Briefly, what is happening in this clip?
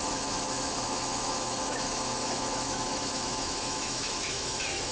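Steady machine hum with a thin whine inside a tower crane cab as the crane slews.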